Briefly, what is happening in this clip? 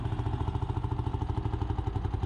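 Antique Lanz 24 tractor's engine running steadily through its original silencer as the tractor is driven, with an even, rapid exhaust beat.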